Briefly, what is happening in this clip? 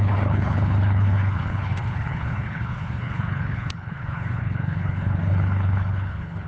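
Scania 164 580's V8 diesel on open exhaust pipes, running loud under load, its note rising and falling several times as the revs climb and drop.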